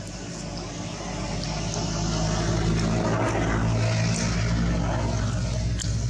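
An engine passing by: a low steady hum that grows louder to a peak about three seconds in, then slowly fades.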